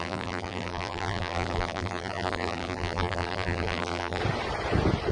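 Steady rush of a swollen river in flood, with wind buffeting the microphone in gusts that grow heavier near the end.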